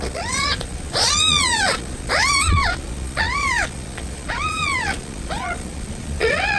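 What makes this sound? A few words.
kitten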